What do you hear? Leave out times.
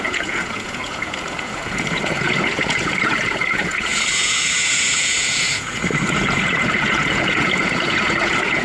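Scuba diver breathing underwater through a regulator: a hiss on each inhale, several times, with bubbling, gurgling exhalations in between.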